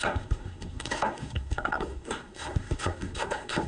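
Chef's knife mincing a shallot on a wooden cutting board: a quick, uneven run of knife knocks on the wood, with two louder strikes in the first second or so.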